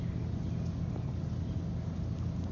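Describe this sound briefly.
Outdoor ambience: a steady low hum.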